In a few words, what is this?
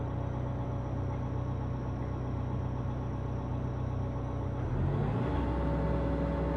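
excavator engine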